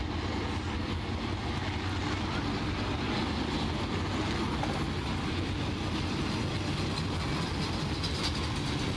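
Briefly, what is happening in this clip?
A field of dirt late model race cars' V8 engines rumbling together at low, steady speed, the cars rolling around the track under caution.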